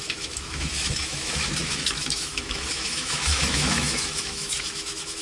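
Wind rubbing and buffeting on the microphone of a housed action camera mounted on an outboard motor, with a low rumble that swells about three and a half seconds in.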